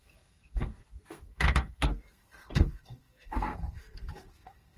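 Irregular thumps and rustles of someone walking along a houseboat's narrow corridor and brushing past its hanging fabric curtains: footsteps and cloth swishing, with a few sharper knocks.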